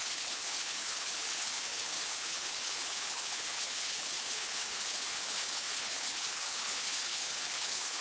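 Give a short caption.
Small waterfall splashing over a rock ledge: a close, steady rush of falling water that does not change.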